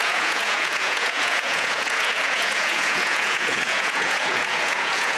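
Many people clapping at once, a steady dense applause.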